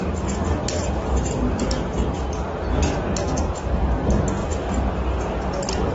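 Rolled oat flakes sprinkled by hand into a nonstick frying pan, landing with faint, irregular little ticks.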